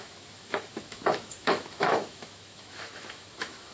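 A large cardboard toy box handled by hand: a series of short knocks and taps as it is gripped and shifted, the loudest about two seconds in.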